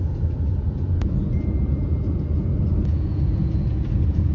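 Steady low rumble of a car on the move, engine and road noise, with a couple of faint clicks.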